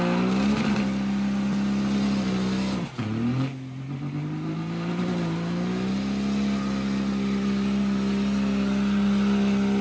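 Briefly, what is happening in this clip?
Built diesel Cummins engine in a lifted Dodge Ram 2500 pulling hard.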